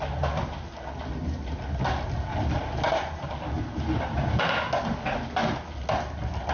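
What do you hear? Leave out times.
Clear plastic hamster balls rolling and knocking on a hard floor and against the baseboard as a cat bats at them.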